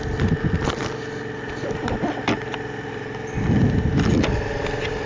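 Motorcycle engine running at low road speed, getting louder about three and a half seconds in, with several sharp clicks and knocks scattered through.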